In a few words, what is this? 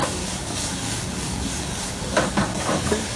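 hiss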